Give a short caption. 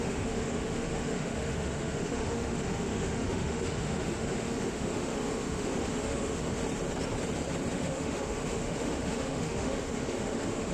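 John Deere tractor's diesel engine running steadily at working speed, heard from the driver's seat, with the rotary tiller behind it.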